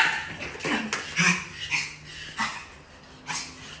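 Small fluffy dog giving a series of short yips and barks, about five, a second or so apart, the first the loudest and the rest fading.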